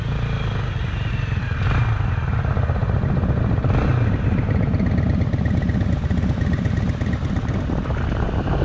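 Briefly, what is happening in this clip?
Zontes 310 V motorcycle's single-cylinder engine running under way, heard from the rider's seat.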